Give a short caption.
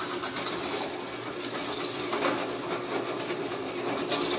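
Benchtop drill press running steadily as its bit drills a hole in a small metal part.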